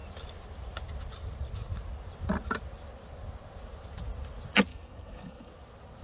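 Honeybees buzzing in an opened package, with a few knocks as the wooden package box is handled. Two knocks come close together a little past the middle, and the sharpest comes about four and a half seconds in.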